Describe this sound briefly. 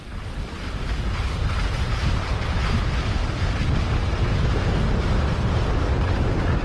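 Wind buffeting the action camera's microphone over the hiss and scrape of skis carving packed piste snow.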